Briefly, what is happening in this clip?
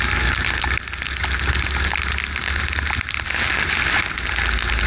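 Steady hiss of rain and wheel spray pelting a go-kart's onboard camera on a wet track, with wind rumbling on the microphone. A faint engine note rises and falls underneath.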